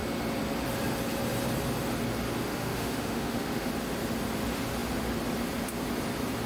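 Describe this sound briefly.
Steady rushing airflow with a low hum from a cleanroom's ventilation and wet-bench exhaust.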